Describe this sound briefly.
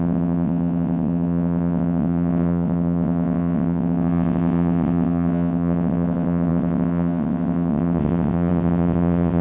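Aerobatic biplane's piston engine and propeller, heard from on board the aircraft: a loud, steady drone.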